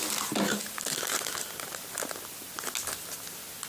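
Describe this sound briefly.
Clear plastic bag crinkling and rustling in bursts as the earphones are unwrapped.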